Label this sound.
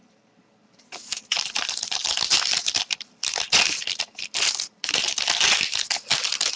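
foil wrapper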